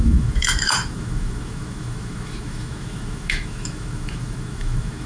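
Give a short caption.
Plastic receiver enclosure and its circuit board being handled and closed up.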